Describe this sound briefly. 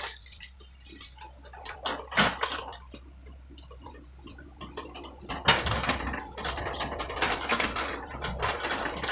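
Hitachi hydraulic excavator's diesel engine running with a steady low hum, growing louder as the machine tracks closer. Scattered sharp knocks and cracks sound over it.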